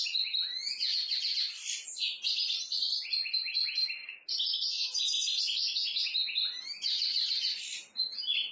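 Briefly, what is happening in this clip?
European goldfinch singing.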